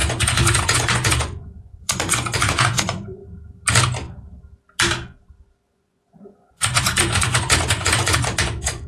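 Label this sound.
keyboard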